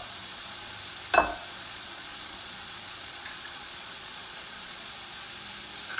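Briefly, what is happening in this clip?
Bacon frying in a skillet, a steady sizzle, with sharp taps of eggs being cracked on a bowl.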